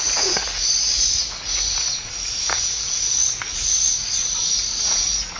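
Insects chirping in a high-pitched trill that breaks into short swells every half second or so, with a few faint ticks and rustles of hands working coconut fibre and leaves.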